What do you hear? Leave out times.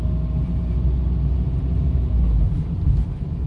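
Car engine and road noise heard from inside the cabin, a steady low rumble.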